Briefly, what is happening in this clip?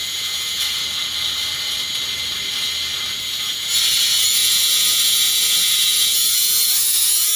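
Brushless motor of a Newbeedrone Vivid FPV quadcopter spinning with no propeller on a motor test.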